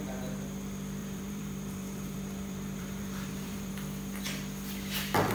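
Steady low electrical mains hum, with a few short thuds near the end.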